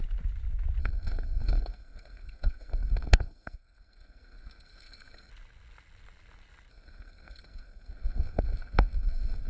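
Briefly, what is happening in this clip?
Wind buffeting an action camera's microphone as a bicycle rides fast along a rough dirt forest trail, with knocks and rattles from the bike over the ground.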